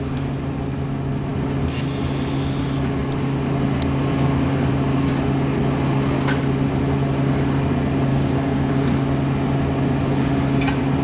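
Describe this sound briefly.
A steady electrical machine hum.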